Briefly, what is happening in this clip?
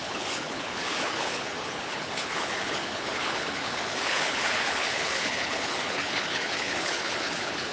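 Freight train wagons rolling through a yard, their wheels clattering over the rail joints in a steady rumble.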